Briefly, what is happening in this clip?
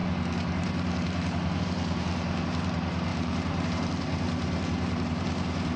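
Dewulf R4060 self-propelled potato harvester running, a loud, steady engine drone with the clatter of its machinery.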